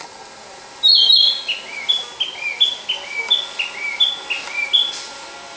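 Male Narcissus Flycatcher singing: two loud high whistles about half a second in, then a falling three-note whistled phrase repeated about four times.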